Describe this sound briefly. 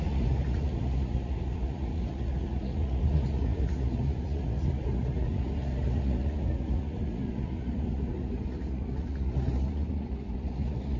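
Scania K230UB Omnilink bus's rough-sounding engine and ZF Ecomat automatic gearbox, heard from inside the saloon while the bus drives.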